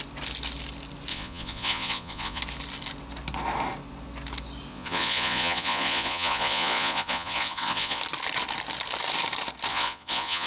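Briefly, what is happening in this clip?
Parchment paper crinkling and rustling as a sandwich is folded and wrapped in it by hand.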